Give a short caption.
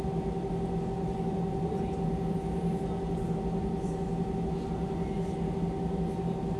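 Steady cabin drone of an Airbus A320-214 standing still on the ground with its engines at idle: an even, low rumble with a few steady hum tones layered over it.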